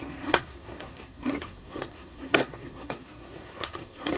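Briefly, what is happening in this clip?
Close-up crunching and chewing of a chunk of edible clay.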